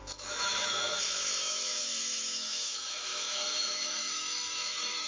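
Parkside PDOS 200 double bench grinder's abrasive wheel grinding the head of a small steel nail held in pliers: a loud, steady, gritty hiss that starts a moment in, over the faint hum of the grinder's induction motor. The nail is pressed hard against the wheel to load the 200 W motor.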